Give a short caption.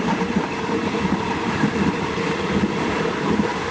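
Diesel train running steadily along the track: a continuous rumble of wheels on rail under a steady hum, with a couple of sharp clicks from the wheels passing rail joints.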